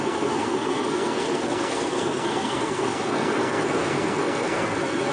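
Samosas deep-frying in a kadai of bubbling oil: a steady, even sizzle over a continuous low rumble.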